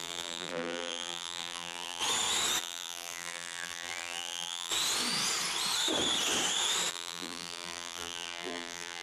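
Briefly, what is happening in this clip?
Several electric RC model racing cars running at once, their motors whining in overlapping tones that rise and fall as they accelerate and brake, with a few short knocks.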